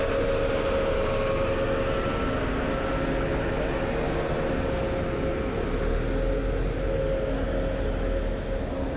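Road traffic with a double-decker bus passing close by and pulling away: a steady engine hum over tyre and traffic noise.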